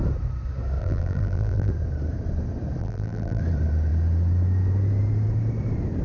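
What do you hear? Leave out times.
Motorcycle running at road speed, heard through heavy wind noise on the microphone.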